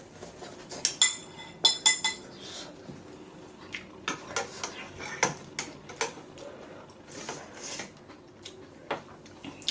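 Eating utensils clinking and tapping against bowls and dishes during a hotpot meal, with a few bright ringing clinks about a second in and softer scattered taps after.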